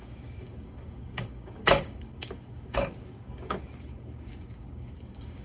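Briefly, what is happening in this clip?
Chef's knife knocking on a plastic cutting board while garlic cloves are smashed and peeled: a few light taps.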